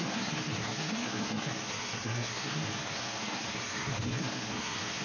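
Heavy rain falling, with rainwater cascading over a wall edge in many small streams. Under it runs a low rumble, strongest at the start and swelling twice more.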